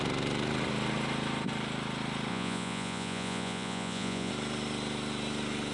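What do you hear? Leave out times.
Petrol engine of a portable bandsaw mill running under load as the band blade saws through an oak log.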